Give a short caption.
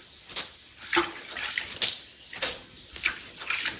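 Trowel working wet cement mortar.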